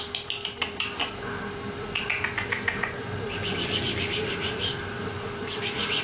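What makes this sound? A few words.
mouth clicks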